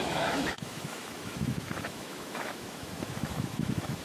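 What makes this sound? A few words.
footsteps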